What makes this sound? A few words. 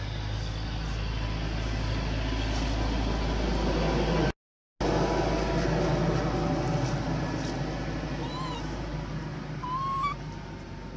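engine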